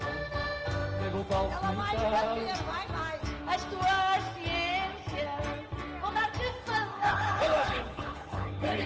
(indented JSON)
{
  "title": "4.Albergaria dos Doze, Leiria, Portugal. Folk band family(by A.Mainenti)",
  "latitude": "39.91",
  "longitude": "-8.63",
  "altitude": "77",
  "timezone": "Europe/Berlin"
}